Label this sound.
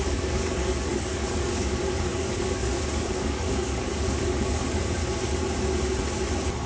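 machine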